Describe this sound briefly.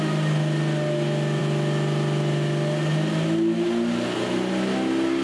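Jeep 4.6-litre stroker inline-six running on an engine dyno.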